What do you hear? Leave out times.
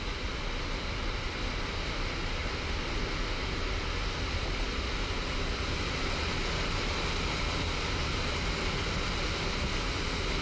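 Steady rush of airflow over a glider's canopy inside the cockpit of an engineless sailplane.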